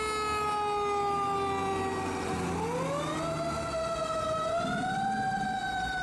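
Fire truck siren on a tiller ladder truck: one long tone that slowly falls for about three seconds, then climbs and holds at a higher pitch, over a low engine rumble. It cuts off abruptly near the end.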